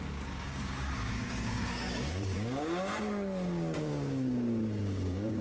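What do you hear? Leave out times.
Car engine held at high revs in a burnout, with a hiss of tyre noise.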